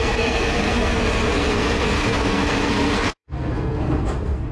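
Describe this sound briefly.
Inside a sleeper train carriage: a steady low rumble with light clicks and rattles.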